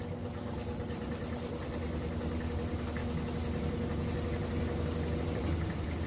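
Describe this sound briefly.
Consul 16 kg top-load washing machine spinning its basket, a steady motor hum.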